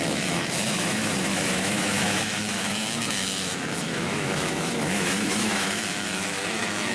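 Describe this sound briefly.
Several small-capacity dirt bike engines racing, revving up and down with overlapping rising and falling pitch as the bikes pass.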